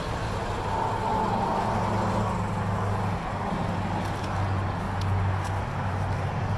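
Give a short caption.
A vehicle engine running at idle, a steady low hum that swells and fades a little, over outdoor traffic noise.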